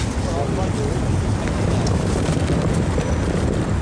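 Street ambience: a steady low traffic rumble with faint, indistinct voices of passers-by.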